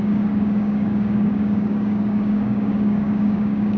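A steady low hum holding one constant tone, unchanged throughout, with no distinct events.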